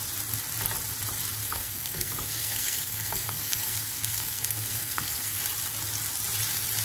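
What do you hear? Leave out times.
Chopped onion and cumin seeds sizzling steadily in hot oil in a nonstick frying pan while being sautéed. A spatula stirs them, scraping and tapping against the pan now and then, over a steady low hum.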